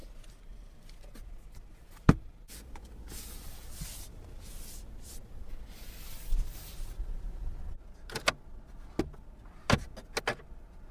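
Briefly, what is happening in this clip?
Hongqi H6 cabin controls and trim being handled.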